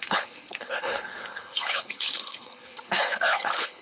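A man retching and spitting in several short, harsh bursts while vomiting, with saliva and vomit dripping from his mouth.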